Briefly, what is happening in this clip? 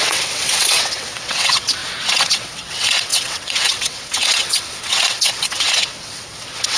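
Scratchy rustling and small clicks from hands working an ice-fishing tip-up's line spool as the line pays out into the hole under a sounder weight.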